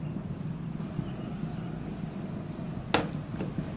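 A glass of beer set down on a ledge with one sharp clack about three seconds in, over a steady low rumble of background noise.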